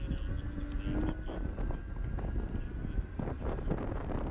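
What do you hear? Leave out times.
Kaabo Mantis Pro electric scooter riding: wind buffeting the microphone over a deep, steady road rumble, with a thin whine from its dual motors and scattered knocks and rattles over bumps.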